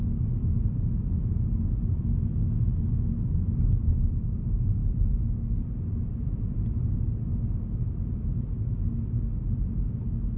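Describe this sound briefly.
Inside a moving car's cabin: steady low engine and road rumble from the car driving along.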